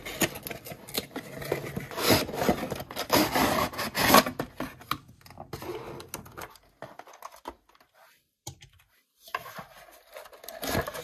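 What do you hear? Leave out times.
Hands unpacking and handling a toy in its packaging.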